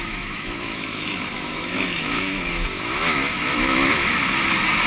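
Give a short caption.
MX2 motocross bike engine on a dirt track, revving hard and dropping off again and again as the rider accelerates, shifts and brakes through the corners, with wind rushing over the helmet camera.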